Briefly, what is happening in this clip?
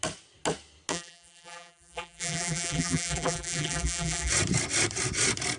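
Hand saw cutting wood.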